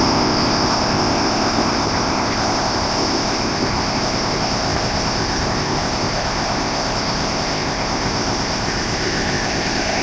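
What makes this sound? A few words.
stream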